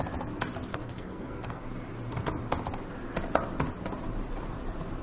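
Typing on a computer keyboard: a run of quick key clicks at uneven spacing.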